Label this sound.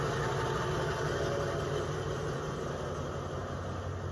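diesel locomotive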